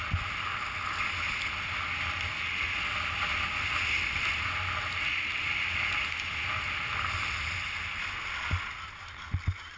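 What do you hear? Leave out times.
Steady rushing of skis sliding and scraping on packed snow, mixed with wind on a GoPro, with scattered knocks from bumps in the run.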